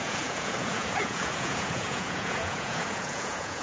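Steady rush of fast-flowing water churning along a concrete canal.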